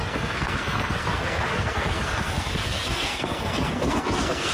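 An inner tube rushing down a matted tube slide: wind buffets the microphone while the tube rattles and scrapes over the studded matting, a steady noisy rush with many small clicks running through it.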